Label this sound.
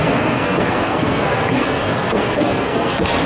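train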